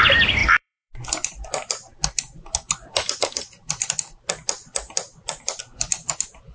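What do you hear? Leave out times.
Two short, high, bleat-like calls from a roe deer.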